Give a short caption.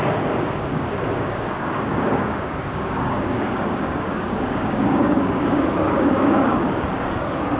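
Honey bees buzzing at the hive.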